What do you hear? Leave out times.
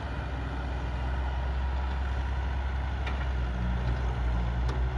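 Diesel engines of a Sumitomo crawler excavator at work and a 10-wheel dump truck idling beside it, a steady low drone. A few sharp knocks and clanks stand out over it, from the bucket and the sand load.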